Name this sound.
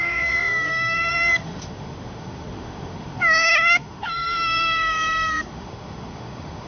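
otter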